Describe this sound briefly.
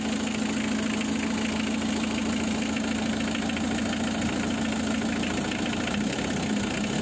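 Mitsubishi L300's four-cylinder diesel engine, heard close up through the open engine bay, idling just after being started.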